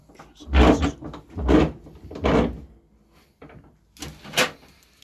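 Hacksaw strokes through the Otto Lock's band clamped in a vice: three strong back-and-forth strokes in quick succession, then two weaker ones near the end.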